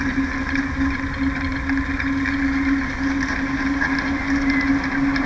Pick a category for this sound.
Soundscapes > Nature